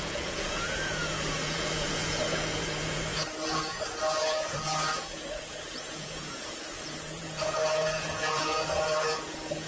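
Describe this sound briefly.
Sainsmart Genmitsu 4040 Pro CNC router running a cutting program in 3 mm plywood.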